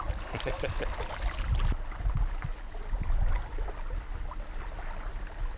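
Water lapping around a small boat on the move, over a steady low rumble of wind on the microphone, with a few sharp knocks about half a second in.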